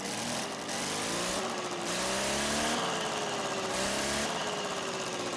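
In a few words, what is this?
model engine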